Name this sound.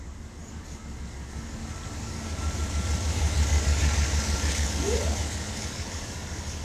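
freight train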